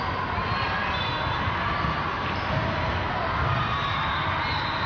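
Indoor gym noise during a volleyball rally break: a steady murmur of players and spectators, with short sneaker squeaks and a ball bouncing on the court floor.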